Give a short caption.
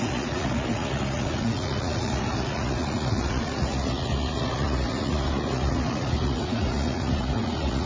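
Self-propelled forage harvester running under load as it chops a standing crop: a steady engine drone with an even rushing noise over it.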